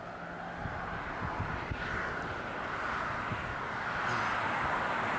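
Highway traffic noise: a steady rush of tyres and engines that grows louder toward the end as a vehicle comes closer.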